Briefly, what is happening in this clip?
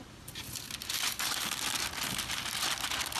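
Parchment paper and aluminium foil crinkling and crumpling as a smoked turkey leg is wrapped up by hand.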